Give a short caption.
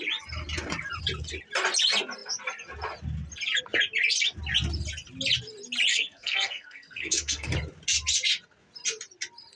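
A flock of budgerigars chirping and chattering in an aviary.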